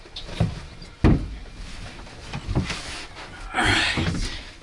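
Handling noises: a few irregular knocks and thumps, the loudest a little over a second in, and a short scraping rush about four seconds in.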